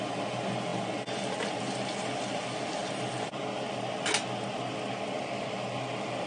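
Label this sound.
mortar and pestle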